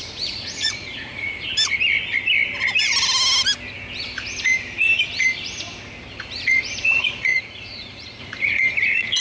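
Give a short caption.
A run of animal sounds.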